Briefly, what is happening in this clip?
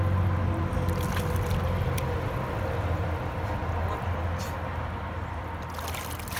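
Shallow river water flowing steadily over rocks while a person wades in.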